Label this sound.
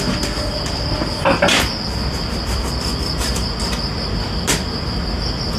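crickets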